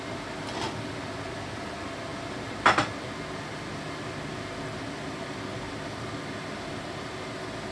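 Steady kitchen hum and hiss, with a faint click about half a second in and a sharp double clatter, like a pot or dish being knocked, about two and a half seconds in.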